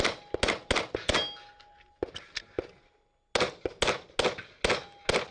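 Rapid pistol shots in two fast strings, with a short break about three seconds in, and struck steel targets ringing with a thin lingering tone after some of the hits.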